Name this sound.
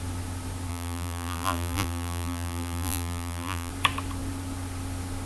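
computer keyboard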